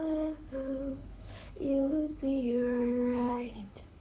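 A woman's voice singing unaccompanied, holding about four long notes with short breaths between them. The last and longest note slides down in pitch and stops just before the end.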